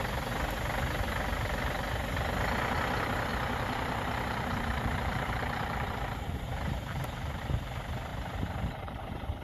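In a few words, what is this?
truck engine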